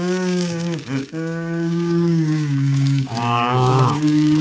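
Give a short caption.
Drawn-out, wavering voice-like sounds.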